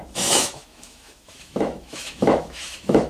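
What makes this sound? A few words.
soba knife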